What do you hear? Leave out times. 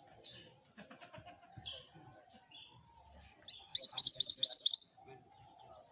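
Minivet singing.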